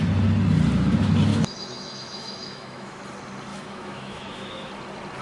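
A loud low rumble that cuts off suddenly a little over a second in, leaving a quieter steady hum.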